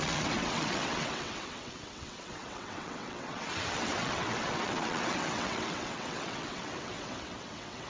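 Surf washing on the shore with wind on the microphone: a steady rushing noise that swells, ebbs and swells again.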